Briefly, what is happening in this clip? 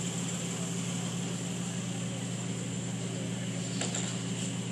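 Steady mechanical hum of a large building's ventilation or air-handling fans, unchanging throughout.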